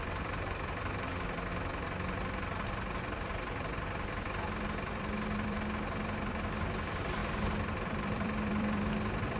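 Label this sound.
vehicle engine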